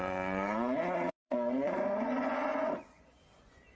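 A cow mooing: one long, loud call whose pitch rises. It cuts out briefly about a second in, carries on, then stops about three seconds in.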